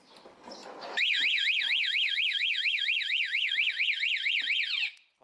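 Motorcycle anti-theft alarm siren, set off by a hand touching the bike, wailing in fast rising-and-falling sweeps, about five or six a second, from about a second in. It cuts off suddenly near the end.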